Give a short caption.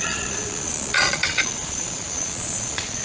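Steady high-pitched insect chorus. Over it, a metal spoon clinks and scrapes on an enamel plate.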